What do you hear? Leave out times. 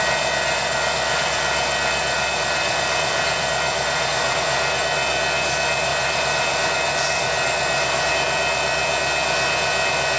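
Union Pacific diesel-electric freight locomotives running steadily close by, a high whine over their engine sound.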